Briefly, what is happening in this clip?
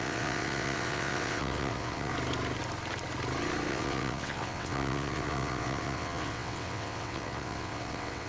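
Yamaha Serow's single-cylinder four-stroke engine running while ridden.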